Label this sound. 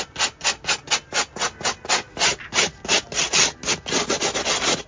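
bread crust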